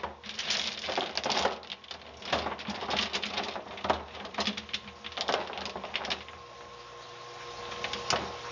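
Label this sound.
rocks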